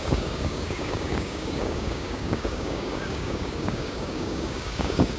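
Wind buffeting the microphone in a steady low rumble with scattered short pops, over the wash of surf breaking on a beach.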